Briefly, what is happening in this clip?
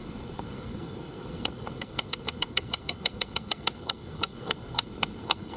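Knife chopping an onion on a wooden cutting board.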